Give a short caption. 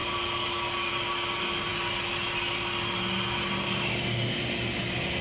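Supplied-air pressure respirator hissing a steady stream of air into its half-mask, with a steady hum from the air supply.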